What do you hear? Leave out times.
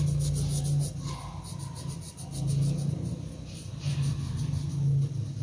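Graphite pencil scratching on drawing paper in repeated short strokes, over a steady low hum.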